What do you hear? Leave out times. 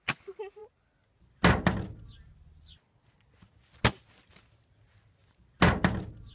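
Partly filled plastic water bottle landing after flips.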